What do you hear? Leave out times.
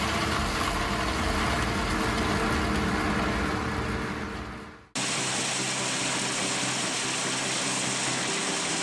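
A Lundberg Tech cutter runs steadily with a hum of several held tones as it pulls in and cuts blue plastic strapping.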